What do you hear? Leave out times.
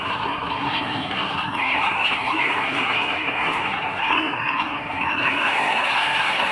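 Grass chopper driven by a small single-cylinder petrol engine running steadily at speed, its blades continuously chopping grass stalks fed through the roller infeed, the chopped grass spraying out of the discharge chute.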